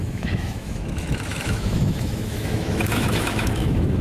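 Wind buffeting the microphone on a moving chairlift: a heavy low rumble throughout, with brighter rushing gusts about a second in and again around three seconds in.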